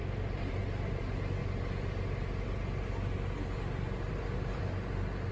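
A boat's engine running steadily at a low, even hum as the boat motors along, with the rush of water and wind behind it.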